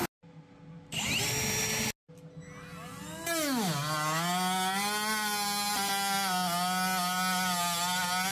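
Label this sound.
power saw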